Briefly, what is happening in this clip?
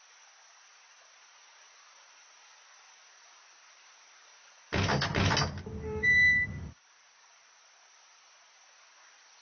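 Crickets chirring steadily.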